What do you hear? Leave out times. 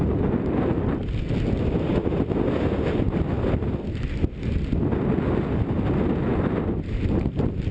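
Strong wind buffeting the camera's microphone during a mountain white-out.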